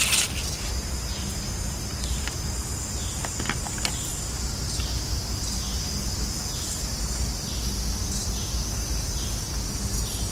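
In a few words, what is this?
insects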